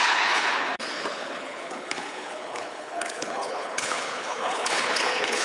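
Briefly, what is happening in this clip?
Ball hockey play in a gym: repeated sharp knocks of sticks and ball on the hardwood floor, with indistinct shouting from players, all echoing in the large hall.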